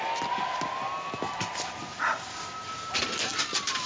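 A siren wailing, its pitch rising slowly and starting to fall near the end. Scattered short clicks and taps sound over it, several close together about three seconds in.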